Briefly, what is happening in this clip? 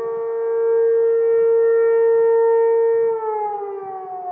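Three outdoor warning sirens, an ACA P-10, an ASC RM-127 and a Federal Signal STL-10, sounding the steady Alert signal together as one chord, swelling and dipping in loudness.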